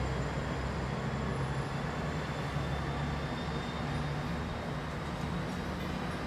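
Steady city street traffic noise: an even low rumble and hiss with no single vehicle standing out.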